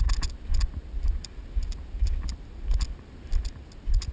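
A hiker's footsteps at a steady walk, nearly two steps a second, each a dull thump with a crisp crunch, on forest ground of dry grass and patchy snow.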